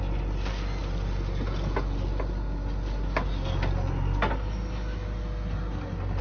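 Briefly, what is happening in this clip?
Diesel engines of a JCB 3DX backhoe loader and a Mahindra 475 DI tractor running with a steady low hum.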